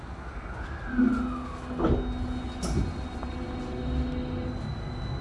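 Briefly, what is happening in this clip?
Tokyo Metro 16000 series electric train heard from inside the car as it starts from a station.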